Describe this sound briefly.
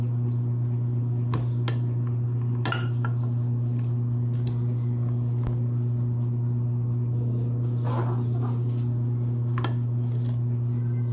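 Metal tools clinking and scraping on a motorcycle front fork tube while working its lock ring loose.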